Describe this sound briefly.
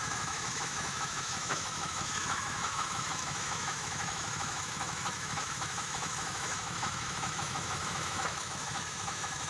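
Band saw running steadily while its blade cuts a thick wooden board along a curved line.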